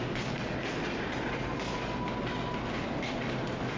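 Footsteps on a hard tiled floor, light taps at a walking pace, over a steady background noise.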